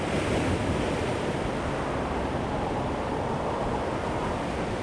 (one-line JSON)
{"title": "Jilin Rd., Taitung City - Standing on the embankment", "date": "2014-09-06 08:48:00", "description": "Standing on the embankment, Waves, Fighter, Traffic Sound, The weather is very hot\nZoom H2n MS+XY", "latitude": "22.79", "longitude": "121.18", "altitude": "9", "timezone": "Asia/Taipei"}